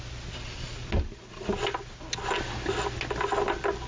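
Oil filler cap being twisted and unscrewed by hand from the engine's valve cover: a series of irregular clicks and light knocks, the loudest about a second in.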